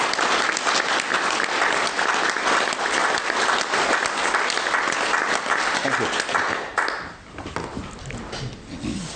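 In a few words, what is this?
applause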